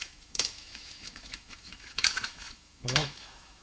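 A few light clicks and knocks of small objects being picked up and handled on a hobby workbench.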